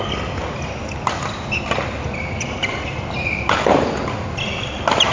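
Badminton rally: sharp racket strikes on the shuttlecock every second or so, with sports shoes squeaking on the court floor between shots.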